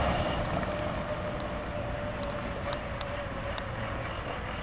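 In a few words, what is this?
fire truck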